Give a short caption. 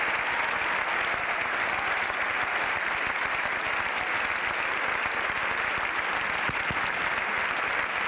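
Theatre audience applauding steadily through a long curtain-call ovation.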